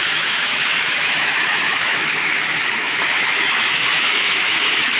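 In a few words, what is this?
ambient noise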